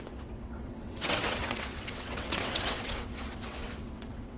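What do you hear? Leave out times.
Paper packing crinkling and rustling as it is handled, in two spells of crackly rustling.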